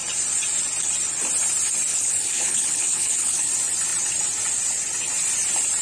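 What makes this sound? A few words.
frying chicken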